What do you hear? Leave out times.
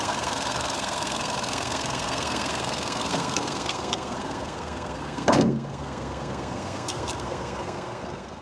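Skoda Octavia II's 1.4 TSI turbocharged four-cylinder petrol engine idling steadily, heard close up under the open bonnet.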